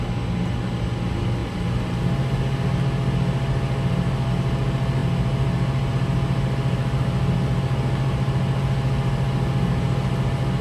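Desktop computer running as it boots Windows: a steady low fan hum, with one short click just after the start. About two seconds in, the hum grows a little stronger.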